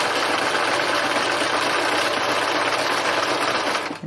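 Electric sewing machine running steadily at speed, zigzag-stitching over a length of cord held taut under the presser foot.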